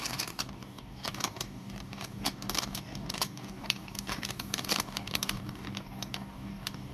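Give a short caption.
Plastic spice packets crinkling as spice powder is shaken out into a plastic tub, with irregular crackles, over a steady low hum.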